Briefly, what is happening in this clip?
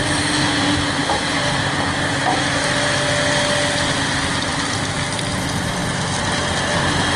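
Heavy diesel earthmoving machinery running steadily: a large Hitachi hydraulic excavator working with a dump truck alongside.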